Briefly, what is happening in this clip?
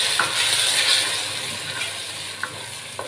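Chilli-masala paste frying and sizzling in sesame oil in a clay pot, while a wooden spatula scrapes the paste in from a bowl and stirs it, with a few sharp knocks.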